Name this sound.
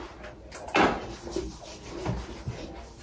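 knock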